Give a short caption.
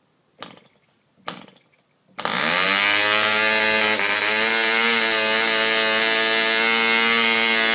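Mills .75 model diesel engine, a tiny single-cylinder two-stroke compression-ignition engine, being hand-started.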